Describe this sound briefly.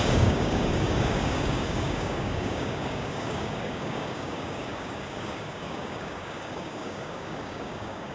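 North Sea waves breaking and washing over large boulders, a continuous roar of surf.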